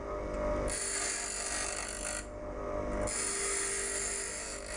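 Bench grinder running steadily while a steel skew chisel is held to its coarse grinding wheel with light pressure. The blade is pressed on three times, each contact a high grinding hiss of a second or two with short pauses between, as the chisel's lower corner is rounded off.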